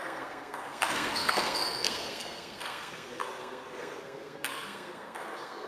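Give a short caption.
Table tennis rally: the ball clicking sharply off rubber paddles and the table in quick succession.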